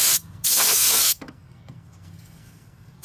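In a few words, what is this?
compressed air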